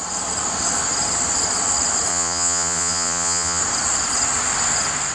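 Insect chorus: a steady high trill with a second, pulsing trill a little lower, over a faint rumble. It fades in at the start and fades out near the end.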